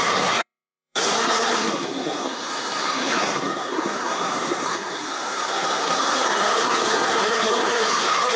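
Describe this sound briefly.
Kubota M6040 SU tractor's diesel engine running under load as its rear rotary tiller churns through wet paddy mud.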